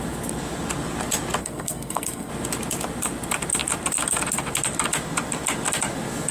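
Redragon Indrah mechanical keyboard with clicky blue switches being pressed: irregular runs of sharp key clicks, sparse for the first second or so, then coming thick and fast in bursts.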